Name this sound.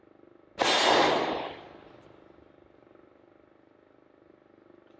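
revolver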